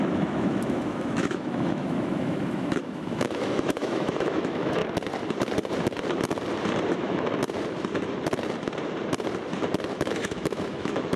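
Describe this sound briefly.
Fireworks display: a dense, continuous barrage of bursting shells, with a steady rumble under many sharp bangs and crackles.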